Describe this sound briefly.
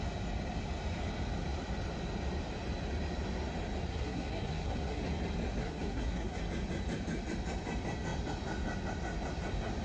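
Freight cars of a Union Pacific mixed freight train, mostly covered hoppers and tank cars, rolling steadily past at close range: the continuous noise of steel wheels on the rails, strongest in the low end.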